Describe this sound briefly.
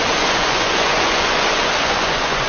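Ocean waves washing onto a beach in a steady rush of surf.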